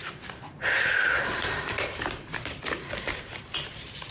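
Tarot cards being shuffled and handled: a short swish about a second in, then a run of light card clicks and taps.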